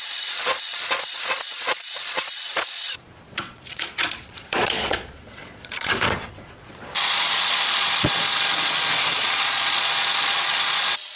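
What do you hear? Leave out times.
Workshop power tools.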